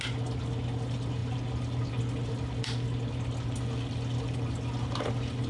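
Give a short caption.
Reef aquarium sump: water running steadily, with a low pump hum underneath.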